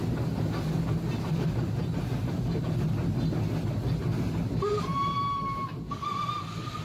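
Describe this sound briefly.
Steam locomotive.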